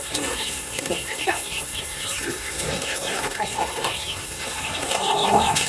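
A crowd of young chicks peeping continuously, many short, high, falling peeps overlapping, with lower-pitched chicken calls joining in and growing louder near the end.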